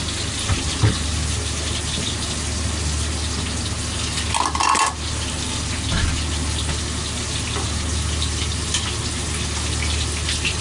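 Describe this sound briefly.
Steady hiss of schnitzel frying in hot oil in a pan, over a low steady hum.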